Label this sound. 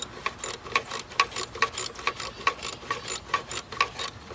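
ratchet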